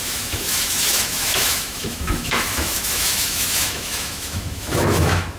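Tall kitchen pantry cupboard door being opened, with a few light clicks and knocks, then a louder dull thump with rustling about five seconds in as something is set down inside.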